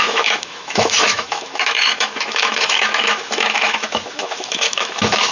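Plasma-cut 1.5 mm steel sheet parts clinking and clattering together in irregular sharp clicks as a side panel is pushed onto the tabs of a steel box and a nail is set into a tab hole.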